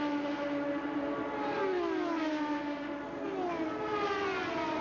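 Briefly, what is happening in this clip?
IndyCar 3.5-litre V8 engines at racing speed on an oval, several cars passing in turn, each engine note falling in pitch as it goes by.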